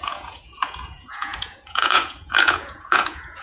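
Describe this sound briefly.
Dry slate pencils being bitten and chewed: a string of sharp, crisp crunches at an uneven pace, with short pauses.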